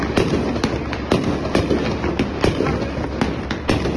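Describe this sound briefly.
A 1.4G three-cake fireworks combo firing: a rapid, unbroken string of sharp bangs with crackle between them.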